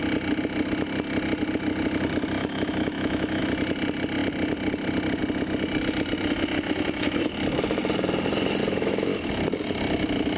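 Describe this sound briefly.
Kawasaki KX500 dirt bike's 500 cc two-stroke single-cylinder engine running while riding.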